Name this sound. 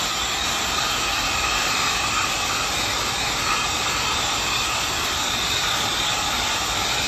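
heat gun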